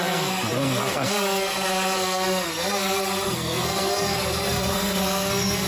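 White quadcopter drone's propellers whining as it hovers and comes down to land, the pitch dipping and recovering a couple of times as the rotors change speed.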